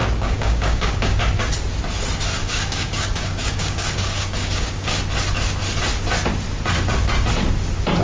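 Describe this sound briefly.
Paintbrush scrubbing oil paint onto a stretched canvas: a rubbing sound of rapid, repeated brush strokes, broken by a few brief pauses.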